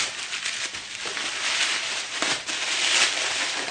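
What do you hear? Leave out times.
Tissue packing paper being handled and pulled out of a box, rustling and crinkling with many small crackles.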